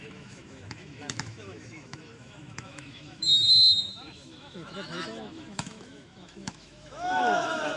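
A referee's whistle gives one short, shrill blast about halfway through, the loudest sound, over the voices of players and spectators. A few scattered sharp knocks of a volleyball bouncing on the court are heard, and shouting rises near the end.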